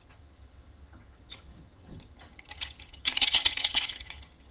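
Tall drinking glass picked up off a wooden table: a short burst of rapid clinking and rattling about three seconds in, among scattered small clicks and one dull knock.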